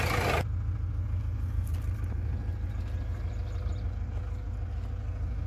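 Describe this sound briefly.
JCB backhoe loader's diesel engine running loudly, heard close up at the engine bay just after starting.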